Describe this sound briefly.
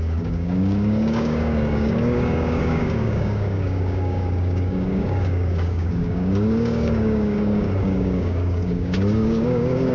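Can-Am Maverick XRC 1000 side-by-side's V-twin engine running under load.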